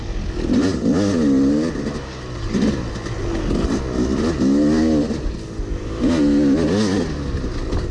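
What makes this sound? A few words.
dirt bike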